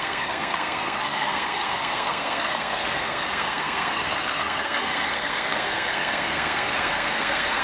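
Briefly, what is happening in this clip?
A few sharp clicks and knocks of small parts and tools handled on a workbench.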